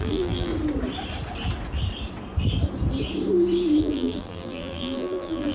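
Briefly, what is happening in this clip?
Domestic pigeons cooing over and over, with a few flurries of wing-flapping.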